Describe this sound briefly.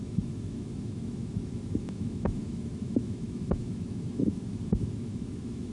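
Recorded Korotkoff sounds heard through a stethoscope as the blood-pressure cuff deflates toward diastolic pressure.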